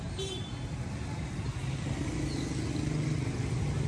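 Street traffic with a motor rickshaw's engine running close by, its drone getting louder over the second half. A short high beep sounds about half a second in.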